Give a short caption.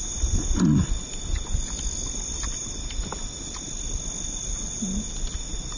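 Steady night-time chorus of insects in the forest: a continuous high-pitched trilling with two unchanging tones.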